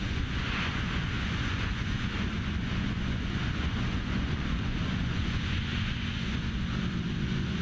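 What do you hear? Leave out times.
Sport motorcycle riding at road speed, with heavy wind rush on the camera's microphone over the engine.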